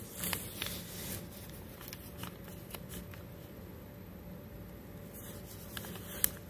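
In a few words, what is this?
paper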